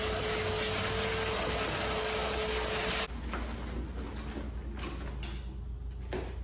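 A machine running with a steady rushing noise and a steady whine, cutting off suddenly about three seconds in. Quieter handling sounds follow, with one sharp click near the end.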